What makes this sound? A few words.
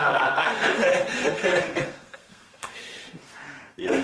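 laughter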